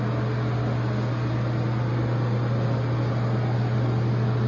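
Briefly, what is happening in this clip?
A fan running: a steady low hum with a hiss over it.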